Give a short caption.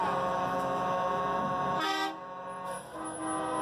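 Semi-truck air horns blowing as the trucks pass.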